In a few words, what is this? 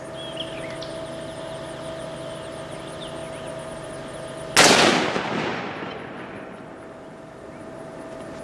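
gunshot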